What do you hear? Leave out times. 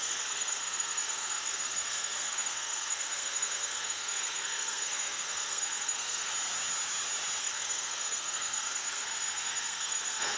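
Homemade leaf blower running steadily: a loud rush of air with a constant high-pitched whine.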